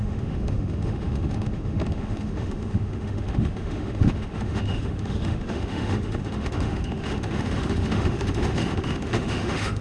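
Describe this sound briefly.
Electric mobility scooter driving along a cracked asphalt road: a steady low motor hum with tyre rumble and rattling, and a few sharp knocks over bumps.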